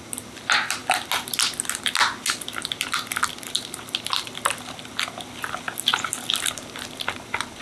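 Silicone-coated whisk beating an egg into cream cheese in a glass mixing bowl: an irregular run of sharp clicks and taps of the whisk against the glass. They start about half a second in and are loudest over the next two seconds, then go on softer.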